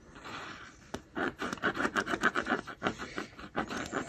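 Black gel pen scribbling on paper in rapid back-and-forth strokes, about five a second, starting a little over a second in.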